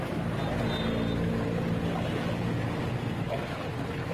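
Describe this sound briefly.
A blender motor running steadily as it mixes a large pot of milk, crushed ice and flavour syrup.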